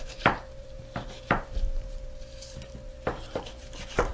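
Fillet knife tapping and scraping against a wooden cutting board as the skin is cut away from a fish fillet: about half a dozen irregular sharp knocks over a faint steady hum.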